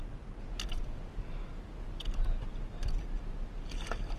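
A few separate light clicks and knocks, a cluster of them near the end, over a steady low rumble.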